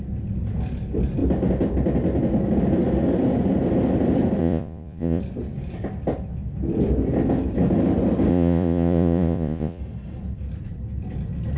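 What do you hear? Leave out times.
Suburban train running, heard from inside the carriage: a steady rumble with the wheels clicking over rail joints.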